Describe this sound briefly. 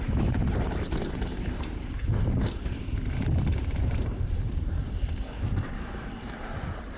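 Mountain bike riding down a dirt singletrack: wind buffeting the microphone in uneven gusts over the rumble of tyres on dirt, with a few sharp clicks and rattles from the bike.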